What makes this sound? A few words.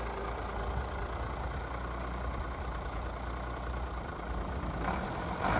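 tractor engine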